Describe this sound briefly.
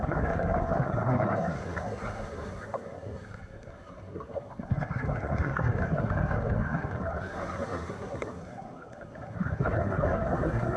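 Scuba diver breathing through a regulator underwater.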